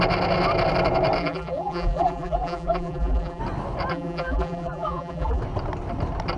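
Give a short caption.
Steady mechanical hum with a constant tone from a mechanical bull ride's machinery, with voices in the background.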